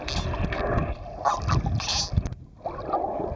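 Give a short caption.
Underwater water noise as a swimmer films dolphins: rushing and gurgling bubbles, uneven in loudness with several abrupt breaks.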